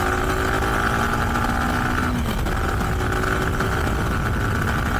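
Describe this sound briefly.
Yamaha R15M's single-cylinder engine pulling through the gears under acceleration: its pitch climbs, drops at an upshift, and climbs again several times.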